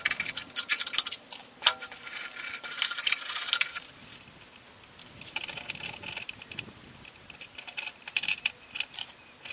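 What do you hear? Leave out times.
A hand tool scraping and tapping rust off a Mazda MX-5's steel underbody.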